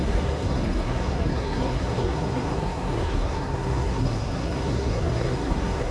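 Steady drone of a ship's machinery and ventilation heard inside the wheelhouse: an even noise with a few faint constant hums over it, unchanging throughout.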